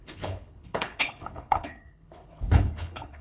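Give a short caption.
Soft clicks and taps of ingredients and a utensil in a cooking pot.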